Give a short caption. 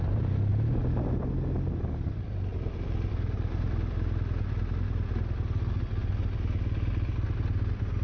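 BMW R1200RT's boxer-twin engine running on the move, its pitch rising and falling several times as the bike speeds up and slows.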